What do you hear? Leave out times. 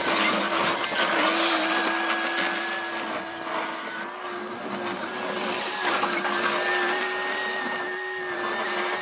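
Case TV450 skid steer running while it works, a steady whine over a rough, noisy clatter.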